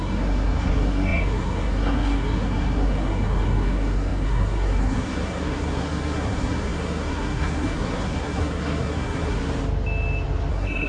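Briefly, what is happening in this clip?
Diesel engines of two compact track loaders running steadily while carrying a load.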